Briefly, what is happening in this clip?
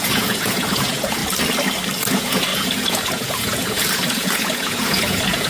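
Close rustling and crackling of weeds being pulled by hand from a bed of dry rice-husk mulch, with many small snaps and clicks over a steady hiss, for the first two-thirds.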